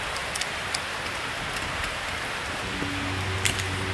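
Wood campfire burning with a steady soft hiss and scattered sharp crackles, the loudest pop coming near the end.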